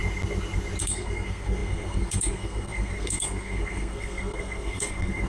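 Computer mouse clicking: about five sharp clicks roughly a second apart, some as quick double clicks, over a low steady hum.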